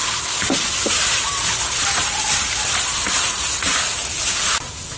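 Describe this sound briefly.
Raw snakehead fish pieces being mixed with lime juice by a plastic-gloved hand in a plastic bowl: wet squishing with crinkling of the glove.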